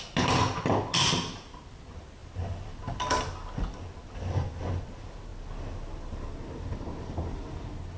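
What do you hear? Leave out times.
Climbing hardware on a friction test rig being handled.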